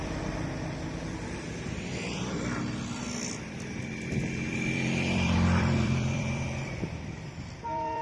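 Motor-vehicle noise with two passing swells, each rising then falling in pitch. About seven and a half seconds in, a horn starts sounding: a steady chord of several pitches.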